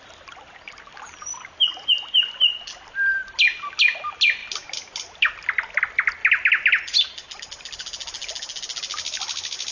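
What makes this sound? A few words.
bird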